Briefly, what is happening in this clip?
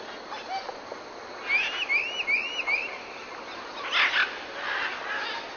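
Several birds calling: scattered chirps and short whistled glides.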